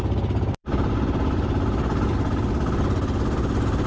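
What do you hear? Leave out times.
Small fishing boat's engine running steadily at cruising speed, a loud, even low drone.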